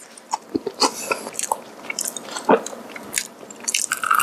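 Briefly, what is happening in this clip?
Close-miked eating of crispy Kyochon Honey Combo fried chicken: repeated crunching bites and chewing, with some longer, louder crunches.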